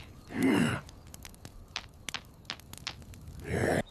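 Two stones struck together over dry grass tinder to raise sparks: sharp clicks, one near the start and a run of four in quick succession in the middle. Between them come two breathy whooshes, one about a second in and one near the end.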